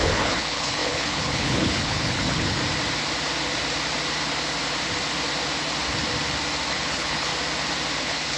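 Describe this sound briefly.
Steady low hiss with a faint electrical hum from the ship's open commentary audio line.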